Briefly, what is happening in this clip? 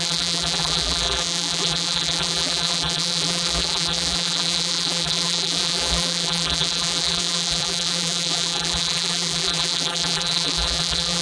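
Motors and propellers of a UDI U818A-1 toy quadcopter, heard loud and close through its own onboard camera: a steady high whine over a low hum whose pitch wavers slightly as the throttle shifts.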